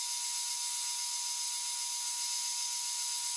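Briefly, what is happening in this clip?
Metal lathe turning a point on a steel bar: a loud, steady, high whine of several fixed tones.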